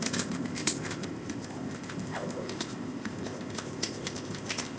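Paper wrapping crinkling and rustling as it is handled and pulled away from a small potted plant, with scattered sharp crackles.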